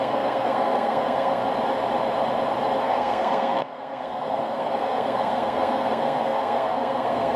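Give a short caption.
Metal lathe running steadily, its chuck and spindle spinning with a constant whir and a steady hum-like tone.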